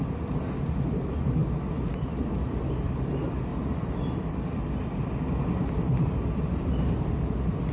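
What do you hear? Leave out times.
Steady rumble of a Taiwan Railways passenger train running at speed, heard from inside the carriage: wheels on the rails and running gear under the floor.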